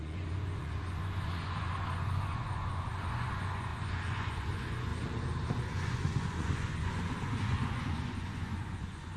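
Road traffic noise: a steady low rumble of passing vehicles with a wash of engine and tyre noise. It comes in suddenly and eases off near the end.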